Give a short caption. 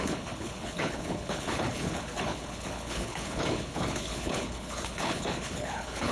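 Savate bout: irregular thuds and slaps of gloved punches and shod kicks landing, with fighters' shoes stepping on the ring canvas.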